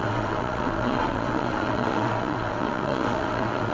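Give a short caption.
John Deere backhoe loader's diesel engine running steadily with a steady whine, while it works.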